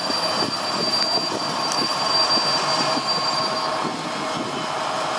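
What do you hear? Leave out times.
Colas Rail Freight Class 70 diesel locomotive, its GE PowerHaul V16 engine running with a steady whine over wheel and rail noise, growing gradually louder as it draws slowly closer with a freight train.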